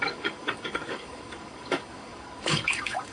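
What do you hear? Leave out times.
Metal spanner clicking and ticking on the nut of a cold-water tank's ball valve as it is undone, with water sloshing and dripping in the tank.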